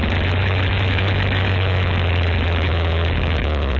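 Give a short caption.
Motor trike's engine running at a steady pace while on the move, with air rushing over the microphone.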